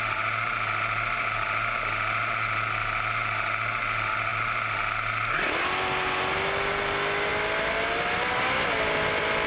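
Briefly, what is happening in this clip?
Dragster engine idling steadily.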